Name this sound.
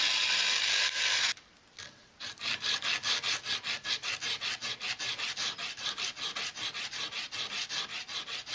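drill press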